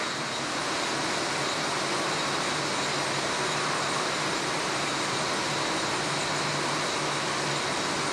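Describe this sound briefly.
Steady, loud mechanical din of a factory conveyor line carrying empty glass jars, running on without a break.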